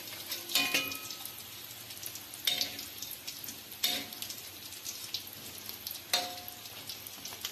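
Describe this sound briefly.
Pieces of fish deep-frying in hot oil in a wok, a loud, steady sizzle.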